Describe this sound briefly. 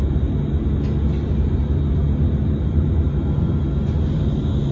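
Solaris Urbino 18.75 electric hydrogen fuel-cell articulated bus driving, heard from inside the passenger cabin: a steady low rumble of the running gear and road.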